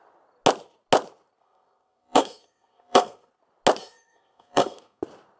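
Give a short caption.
Glock 17 9mm pistol fired in rapid strings of many shots, mostly quick pairs, with short pauses between groups.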